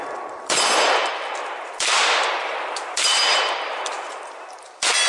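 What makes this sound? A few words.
pistol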